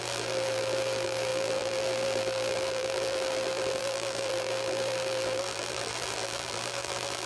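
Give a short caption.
Hoover Power Dash Pet Go portable carpet cleaner running steadily, its hand tool working through the wool pile of a sheepskin rug.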